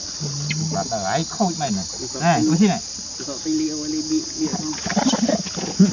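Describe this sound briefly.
Steady high-pitched chorus of insects.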